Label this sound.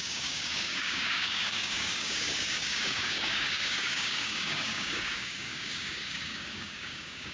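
car traffic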